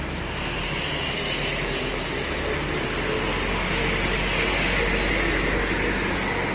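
Street traffic with motor scooters running past on the road, over a steady low hum; the sound swells a little towards the middle and then eases.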